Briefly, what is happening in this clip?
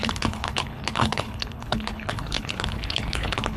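Car tyre rolling over a heap of paintballs, the shells cracking and popping in quick, irregular succession over a steady low rumble.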